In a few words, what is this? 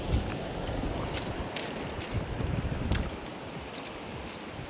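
wind noise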